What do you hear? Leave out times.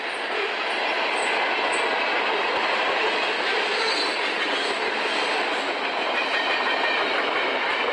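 Freight cars (covered hoppers and tank cars) of a Norfolk Southern freight train rolling past close by: the steady, loud noise of steel wheels running on the rails.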